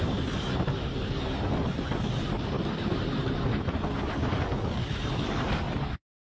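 Wind buffeting the microphone of a motorcycle riding at speed, over the steady noise of the engine and tyres. The sound cuts out abruptly near the end.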